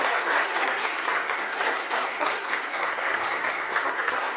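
An audience applauding: many people clapping steadily in a dense patter.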